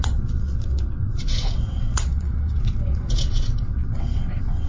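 A few light, sharp clicks from dry kibble and cats foraging for it on a hard floor, scattered over a steady low room hum.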